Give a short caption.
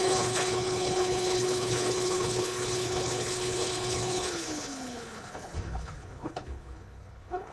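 Vacuum cleaner running with a steady whine.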